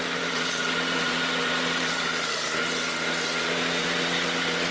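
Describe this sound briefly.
Ventrac 4520Z tractor engine running steadily under load while its KC180 stump grinder cutter wheel chews into a tree stump, with a hiss of grinding over the engine note. The engine note sags briefly several times as the wheel bites into the wood.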